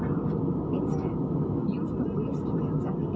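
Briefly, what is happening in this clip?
Steady cabin noise of a jet airliner in flight: an even, deep rush of engine and airflow noise.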